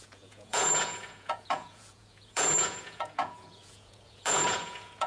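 Sledgehammer blows on a steel drift held against the drive pulley hub of a DON-1500B combine's feeder house: three heavy, ringing steel-on-steel strikes about two seconds apart, with lighter knocks between them.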